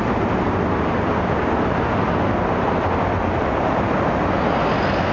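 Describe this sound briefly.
Busy city street traffic: buses and cars going by.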